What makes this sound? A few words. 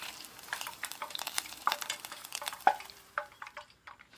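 deep frying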